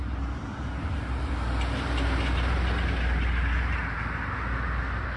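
Street traffic: a motor vehicle passing, a low rumble with road noise that swells through the middle and eases off near the end.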